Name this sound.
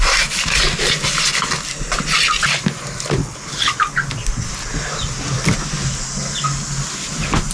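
mud rubbing, chickens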